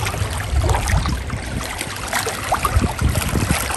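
Small waves lapping at the edge of a lake, with irregular little splashes, under a low rumble of wind on the microphone.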